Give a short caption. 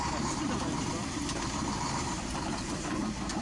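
Fire engine driving, its engine and road noise loud and steady inside the crew cab.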